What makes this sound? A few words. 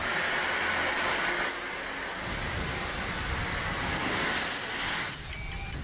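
vacuum cleaner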